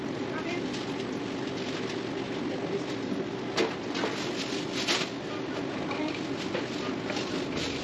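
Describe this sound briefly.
Fast-food restaurant kitchen ambience: a steady hum of kitchen equipment and ventilation, with occasional clatter and knocks and indistinct voices of staff behind the counter.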